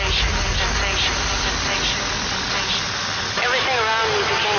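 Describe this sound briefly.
Breakdown in a hard-techno DJ mix.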